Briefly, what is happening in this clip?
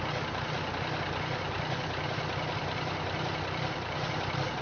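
Ford 8730 tractor's diesel engine.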